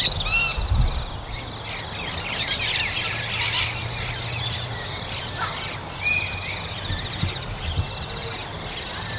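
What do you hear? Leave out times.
Wild birds chirping and calling.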